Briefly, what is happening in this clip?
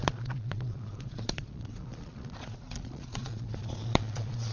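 Wood campfire crackling, with several sharp separate pops over a steady low hum.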